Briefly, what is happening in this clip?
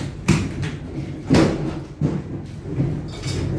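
A knife chopping through fish on a wooden cutting block, about five sharp, irregular strikes over a low market hubbub.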